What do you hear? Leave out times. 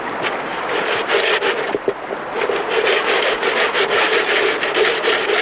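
Gravel and small stones rattling and scraping around in a gold pan as it is swirled and dipped in creek water, washing the gravel down.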